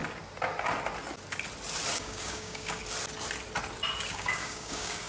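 Scattered knocks, clicks and rustles of things being handled on a kitchen counter, over a faint steady hum.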